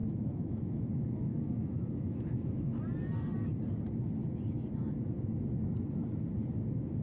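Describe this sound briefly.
Steady low rumble of jet engines and rushing airflow heard inside an airliner cabin in flight.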